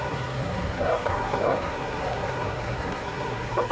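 Street traffic: a vehicle engine running steadily, with a short car horn toot near the end.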